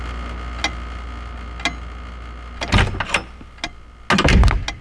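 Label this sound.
clock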